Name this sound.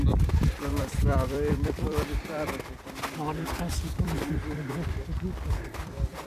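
footsteps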